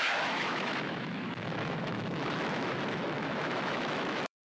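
Old newsreel soundtrack of an aircraft rocket firing and exploding at the target: a loud, continuous rushing rumble of noise with no distinct separate bangs, which cuts off abruptly about four and a half seconds in.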